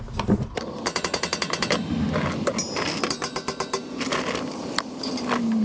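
Quick bursts of rapid metal-on-metal hammering on a Ford E450's steel exhaust pipe, about nine sharp blows a second, as a screwdriver is driven against the joint to knock the old catalytic converter section off.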